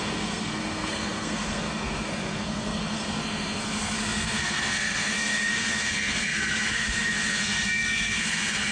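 Scissor lift's power unit running steadily: a low, fast-pulsing mechanical hum, with a higher whine joining about halfway.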